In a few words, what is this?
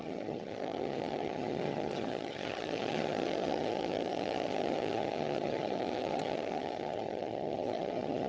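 ocean surf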